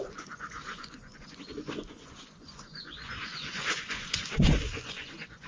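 Dogs panting close by, with one sharp, deep thump about four seconds in.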